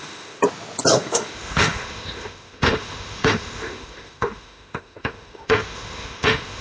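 Basketball bouncing on a paved driveway: about ten sharp slaps at uneven intervals.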